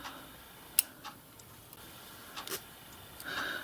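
Tweezers clicking and scraping against the inside of a small metal whistle push-valve body as the push rod is drawn out. There are a few light, scattered clicks, the sharpest about a second in.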